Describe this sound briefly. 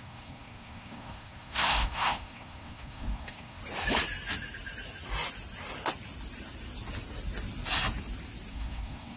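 Steady high-pitched insect chorus, like crickets.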